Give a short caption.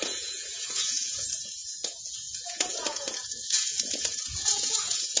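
Cubes of pork fat (salo) sizzling as they drop into a hot cauldron over a wood fire.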